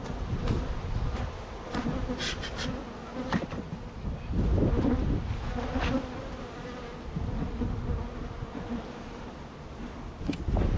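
Honey bees buzzing in a steady hum around an open hive, with a handful of sharp clicks and knocks.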